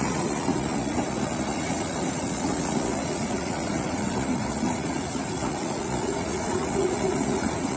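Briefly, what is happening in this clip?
Komatsu PC200 excavator's diesel engine running steadily as the machine tracks through shallow seawater, with waves washing around it; the sound slowly fades as the excavator moves away.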